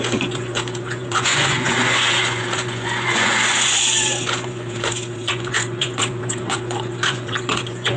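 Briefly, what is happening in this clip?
Close-miked crunching of raw, uncooked white rice grains being chewed with peanut butter: many sharp, irregular cracks and clicks.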